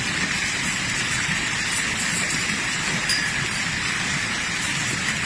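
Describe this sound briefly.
Hail falling steadily: a dense, even patter with a few small ticks.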